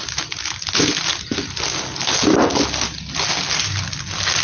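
Clear plastic packaging crinkling and crackling as hands pull it open, with a few sharp crackles among the irregular rustle.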